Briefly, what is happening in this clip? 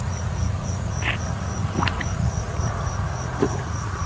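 Insects chirping in grass: a high, evenly pulsing chirp over a steady high-pitched buzz. A low steady hum runs beneath, with a few sharp clicks.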